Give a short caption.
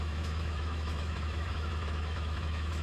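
Truck-mounted borewell drilling rig running steadily, its engine and hydraulic drive giving a continuous deep drone with a strong low hum.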